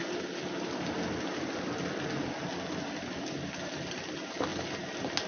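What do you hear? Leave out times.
Udon noodles and sausage sizzling in a nonstick pan while being stirred and tossed with a wooden spatula and chopsticks, with frequent light clicks and scrapes of the utensils on the pan.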